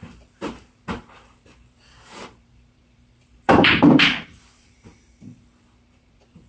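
Pool balls on a pool table: two sharp clicks of cue and balls striking, then a louder double thunk about four seconds in.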